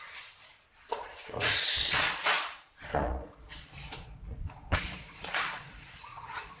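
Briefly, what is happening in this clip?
Rustling and scraping handling noise from a handheld phone being carried, with a few sharp knocks.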